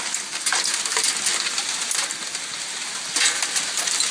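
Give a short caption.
Hailstones pelting the ground: a dense rattle of sharp clicks and ticks over a steady hiss.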